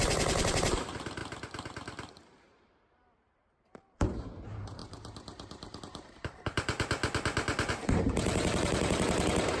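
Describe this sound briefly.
Machine guns firing long bursts of rapid automatic fire, the bursts overlapping and echoing.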